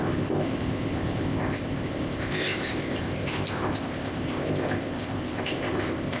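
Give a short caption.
Eating by hand: soft, scattered wet clicks and smacks of chewing fufu and of gloved fingers squeezing the dough and dipping it in soup, over a steady low hum.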